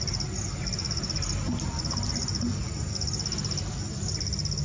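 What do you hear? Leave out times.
Insect chorus.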